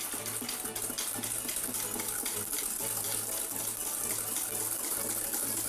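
Wire balloon whisk beating egg yolks and sugar in a metal mixing bowl: a rapid, steady rattle of the wires against the bowl. The whisking goes on without pause while hot milk and cream are ladled in, tempering the yolks so they don't curdle.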